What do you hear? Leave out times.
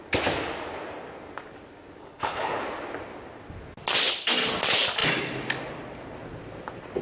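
Gunshots at a shooting range. There are two single shots early on.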